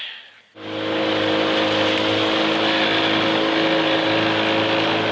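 Motorboat's outboard motor running steadily at cruising speed, with a loud rush of water and wind along the hull. It starts suddenly a little under half a second in.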